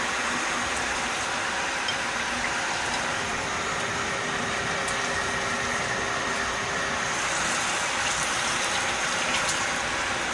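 Vegetable tempura frying in hot oil in a frying pan, a steady sizzling hiss. A single sharp click comes about two seconds in.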